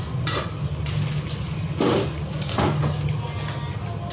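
Kitchenware knocking sharply twice, about two seconds in and again just under a second later, against a stone-coated wok as vegetables are tipped into the soup and pushed in with a slotted spatula, over a steady low hum.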